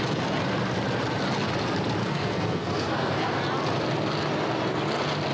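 Dirt-track modified race car engines running with a steady rumble, with voices mixed in.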